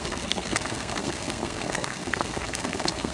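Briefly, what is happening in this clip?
Sweet-and-sour sauce with chunks of vegetables and apple bubbling at a steady boil in a frying pan, with many small pops.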